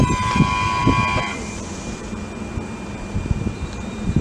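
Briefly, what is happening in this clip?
TrainOSE Siemens Desiro electric multiple unit arriving and braking to a stop: its motor whine slides down in pitch as it slows, and a high-pitched brake squeal grows louder.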